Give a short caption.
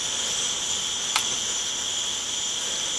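Insect chorus: a steady, high-pitched drone in two bands.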